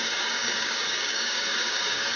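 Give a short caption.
Narrow-gauge saddle-tank steam locomotive Welsh Pony blowing off steam at its safety valves: a loud, steady hiss with several whistling tones in it, the sign that the boiler is at full pressure.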